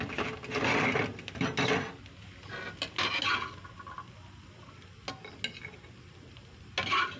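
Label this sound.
spatula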